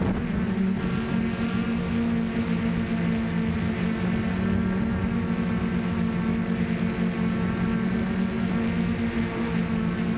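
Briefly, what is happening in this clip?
Brushless motors and propellers of a DJI Flamewheel 450 quadcopter in flight, heard close up from a camera on its frame: a loud, steady buzzing hum of several close pitches over a hiss.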